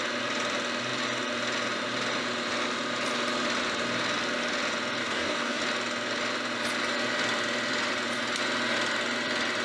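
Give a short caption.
Vertical milling machine running with an end mill climb-cutting a long slot in a metal workpiece held in a vise: a steady, even machining whine of motor and cutter.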